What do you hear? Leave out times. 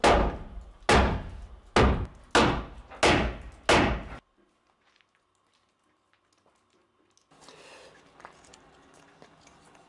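Hammer blows on wood, struck over and over: a few scattered knocks.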